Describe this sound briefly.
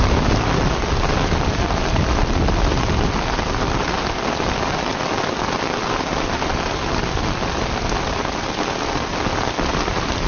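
Heavy rain falling steadily on foliage and a concrete path, an even hiss throughout.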